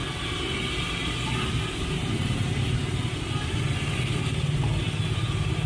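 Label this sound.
motorcycle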